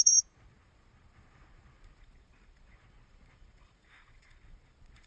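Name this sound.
dog whistle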